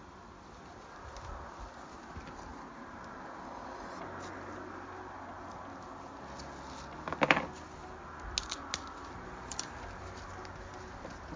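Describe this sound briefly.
Knife work on a plucked rooster carcass at a folding table as a wing is cut off at the joint.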